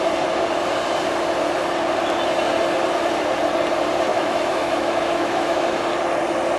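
KiHa 11 diesel railcar's engine idling while the railcar stands at the platform, a steady droning hum that does not change.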